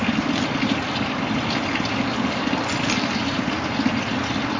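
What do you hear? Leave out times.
Steady running, trickling water, with faint high bird chirps breaking in now and then.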